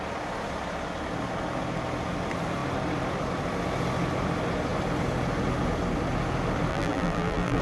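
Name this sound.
semi-truck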